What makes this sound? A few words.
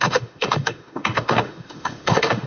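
keyboard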